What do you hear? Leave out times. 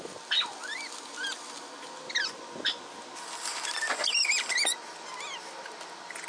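Birds calling faintly in the background: short scattered chirps.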